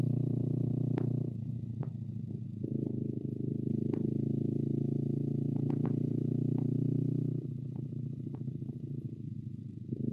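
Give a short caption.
Honda CBR250RR parallel-twin engine through an Akrapovic exhaust, running steadily at low road speed.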